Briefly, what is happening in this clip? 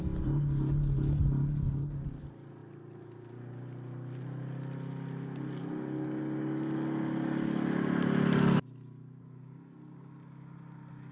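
Brushed 550 electric motor and drivetrain gears of a 1/10-scale RC crawler whining, the pitch rising and falling with the throttle, with some scraping from the tyres on the trail.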